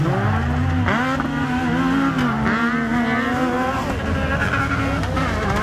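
Side-by-side UTV race car engines revving on a dirt track, several at once, their pitch climbing and dropping as the drivers get on and off the throttle.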